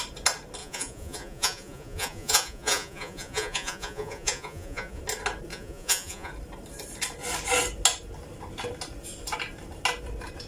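A kitchen knife's tip used as a screwdriver, scraping and clicking against a screw as a handle is screwed onto a granite-coated frying pan. The sound is a run of irregular sharp metal clicks and short scrapes.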